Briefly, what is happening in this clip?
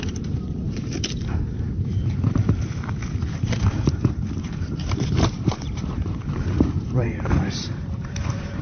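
Stones and pebbles on a rocky shore knocking and clattering as rocks are turned over by hand, in scattered sharp clacks over a steady low background rumble.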